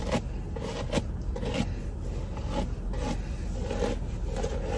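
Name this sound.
hairbrush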